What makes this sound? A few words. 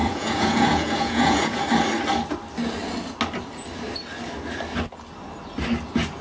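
hand brace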